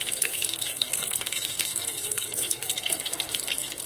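Ghee melting and sizzling in the base of a hot pressure cooker: a steady crackling hiss.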